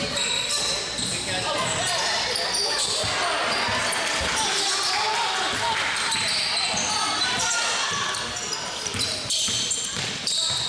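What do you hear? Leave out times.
Basketball game sounds in a gym: a basketball bouncing on the hardwood court under steady, indistinct shouting and chatter from players and spectators, with echo from the large hall.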